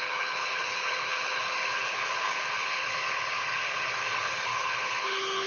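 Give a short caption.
Dremel rotary tool spinning up and grinding into a broken temperature sensor and snapped easy out in an engine's cylinder head.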